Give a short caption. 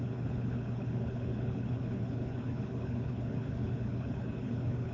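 Basement room tone with a furnace running: a steady low hum over an even hiss, unchanging throughout.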